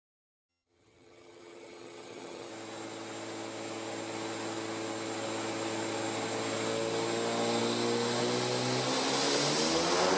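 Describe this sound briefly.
A Nissan 350Z's V6 making a chassis-dyno pull.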